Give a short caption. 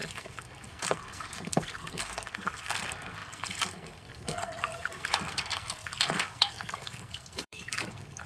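Vegetables being rinsed by hand in a steel basin of water: irregular splashing, sloshing and trickling as leafy greens are swished and lifted out dripping.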